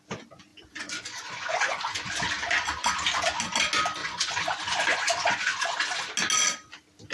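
Metal spoon stirring ayran in a ceramic bowl, scraping and clinking against the sides for several seconds, with one sharp ringing clink of the spoon on the bowl near the end.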